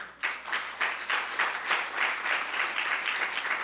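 Audience applauding: a dense run of hand claps that starts suddenly.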